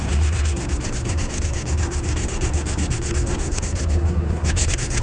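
400-grit sandpaper rubbed lightly back and forth along a motorcycle brake caliper pad pin, a soft steady scratching, cleaning rust and crud off the pin so the pads can slide freely.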